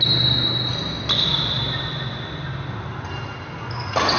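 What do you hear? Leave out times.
Badminton rackets striking a shuttlecock in a rally.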